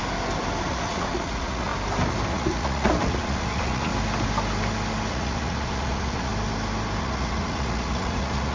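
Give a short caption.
Heavy diesel engine of earthmoving machinery running steadily.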